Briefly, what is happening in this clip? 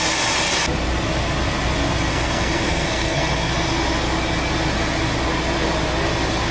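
Aircraft cabin ambience.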